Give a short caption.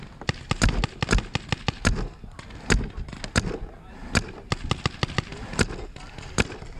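Paintball markers firing during a game: dozens of sharp pops at irregular intervals, some coming in quick runs of several shots.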